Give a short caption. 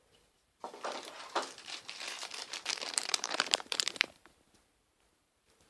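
Packaging from a mobile phone's box being rustled and crinkled by hand.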